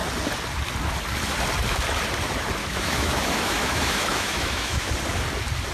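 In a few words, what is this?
waves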